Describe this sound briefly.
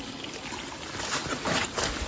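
Steady trickle of running water.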